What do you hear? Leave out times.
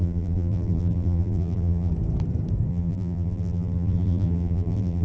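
Car engine and road rumble heard from inside the cabin as the car drives on a snow-covered road.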